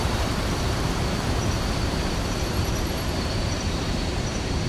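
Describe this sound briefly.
Steady rush of running water from a rainforest river or waterfall, with thin high-pitched insect calls held steadily above it.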